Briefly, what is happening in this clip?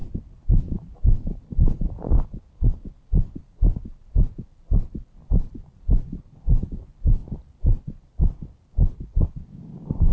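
A strong heartbeat: low thumps in a steady, even rhythm.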